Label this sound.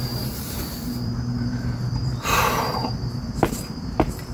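breathing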